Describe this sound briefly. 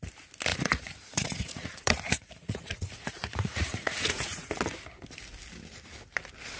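Cardboard carton being opened by hand: packing tape slit with a box cutter and the cardboard flaps pulled back, with tissue paper packing rustling and crinkling inside. The sound is irregular scraping, tearing and crinkling.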